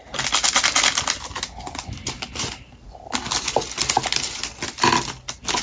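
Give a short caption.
Foil wrapper of a trading-card pack crinkling and rustling as gloved hands handle it, in irregular bursts with small clicks and taps.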